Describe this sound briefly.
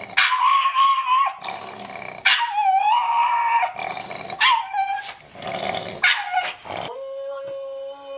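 Pug dog howling over and over, about a dozen loud drawn-out calls.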